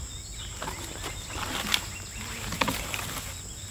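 Steady, high-pitched chirring of insects, with a few sharp crackles and rustles over it, the loudest about two and three seconds in.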